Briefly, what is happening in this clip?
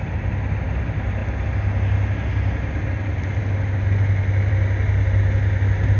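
Tatra T3 tram approaching and passing.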